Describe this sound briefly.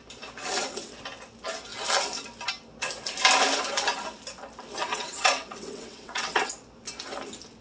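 A large batch of dry Chex party mix (cereals, pretzel rounds and nuts) being stirred with a spatula in a big electric roaster pan to coat it with seasoning.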